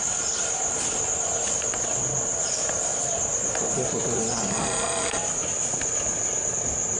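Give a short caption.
Steady high-pitched drone of insects.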